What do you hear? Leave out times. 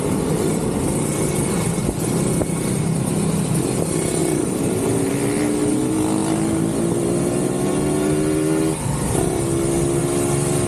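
Kawasaki Ninja 150RR's two-stroke single-cylinder engine running on the move, its note rising as it accelerates.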